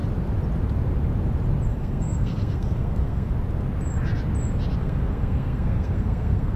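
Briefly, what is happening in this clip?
Strong wind blowing through the bare branches of a birch tree in winter, a steady low rushing noise. Short, high bird calls sound again and again over it throughout.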